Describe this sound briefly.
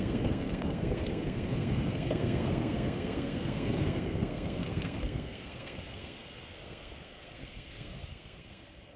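Wind rushing over a helmet camera's microphone on a downhill mountain bike run, with the rumble of tyres on dry gravel and dirt, swelling and easing several times with speed. A few sharp knocks stand out above the rush.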